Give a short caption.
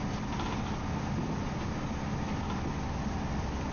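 Interior running sound of a 1995 Nissan Diesel RM route bus: its FE6 six-cylinder diesel engine drones steadily under the floor, with road and body rattle from the cabin.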